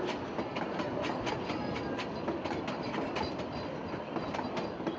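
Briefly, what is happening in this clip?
Open-sided narrow-gauge passenger carriages rolling past, their wheels clicking and clattering over the rail joints.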